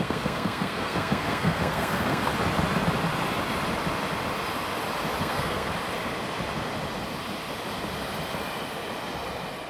Sec., Dongmen Rd., East Dist., Tainan City - Train traveling through
Next to the railway, Traffic sound, Train traveling through
Zoom H2n MS+XY